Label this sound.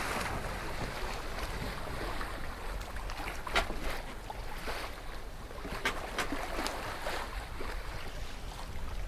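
water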